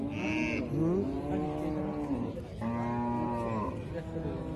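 Cattle mooing: two long, drawn-out moos, the first about two seconds long and the second a shorter one about halfway through. A brief high-pitched sound overlaps the start of the first moo.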